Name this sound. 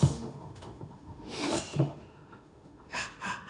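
water tap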